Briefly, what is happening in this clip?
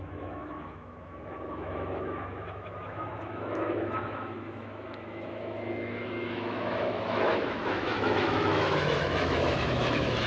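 Hawker Fury ISS's Bristol Centaurus 18-cylinder sleeve-valve radial engine on a low flypast.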